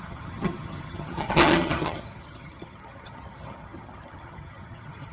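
A short sharp knock, then a louder clattering noise lasting under a second, over a steady low outdoor rumble.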